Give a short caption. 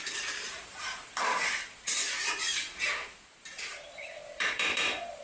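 Metal spoon scraping and clanking against a steel kadhai while stirring semolina cooking in water.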